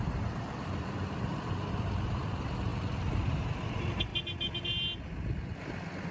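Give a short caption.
Decorated farm tractors driving past one after another, their diesel engines running.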